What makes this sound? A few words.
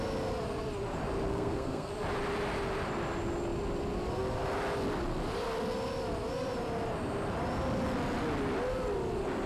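drone motors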